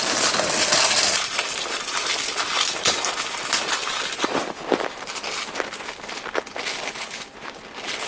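Thin plastic wrap crinkling faintly as it is peeled off pieces of marinated raw beef, with a few sharp crackles, the loudest about three seconds in.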